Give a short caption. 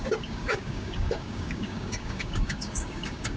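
Road noise inside a moving car on a highway: a steady low rumble of tyres and engine, with scattered small clicks and a few louder low thumps early on.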